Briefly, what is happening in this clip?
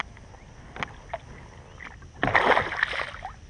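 A few short knocks against the kayak.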